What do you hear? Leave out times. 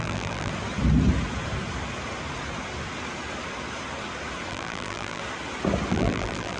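Heavy rain falling steadily in a tropical thunderstorm, with thunder rumbling in repeated rolls.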